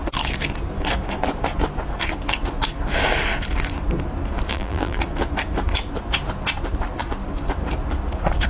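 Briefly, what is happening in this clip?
Close-miked chewing of a grilled sausage: wet mouth clicks and crackling bites.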